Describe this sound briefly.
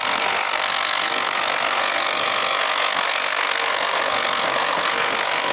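MD 500 helicopter's turbine engine and rotor running as the helicopter lifts off and hovers.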